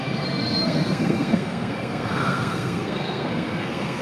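Water sloshing in a bowl as hands rub and wash a whole pomfret fish, an even wash of noise with no sharp splashes.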